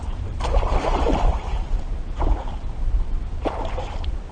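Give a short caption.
A hooked fish splashing at the water's surface in several short bursts during the fight.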